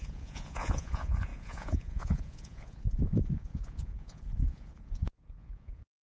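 Irregular footsteps on dry, hard dirt ground, mixed with a low rumble like wind on the microphone; the sound stops abruptly about five seconds in.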